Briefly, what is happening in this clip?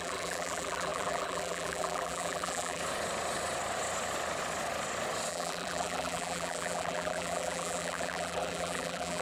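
Medical helicopter descending to land, its rotor and turbine engines making a loud, steady noise.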